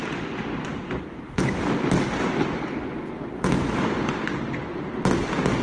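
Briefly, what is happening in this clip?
Fireworks going off: repeated sharp bangs over continuous crackling.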